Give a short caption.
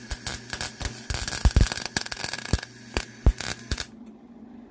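An electric arc welder welding a steel bracket onto a hinge plate that is thought to be zinc-plated.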